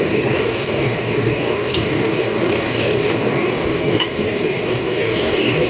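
Kerala porotta cooking on a hot griddle: a steady sizzling hiss, with a few light clicks of a spatula against the griddle as the flatbread is turned.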